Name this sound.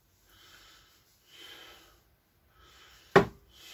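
breathing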